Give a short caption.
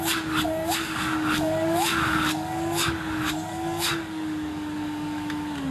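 Electrolux 305 cylinder vacuum cleaner running while its suction inlet is blocked and unblocked by hand over and over: each opening gives a short rush of air, and the motor note wavers with the changing airflow.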